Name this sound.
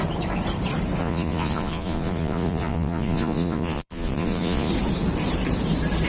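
chicken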